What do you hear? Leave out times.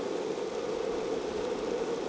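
Longboard wheels rolling steadily over pavement at speed: a continuous rumble with a steady hum.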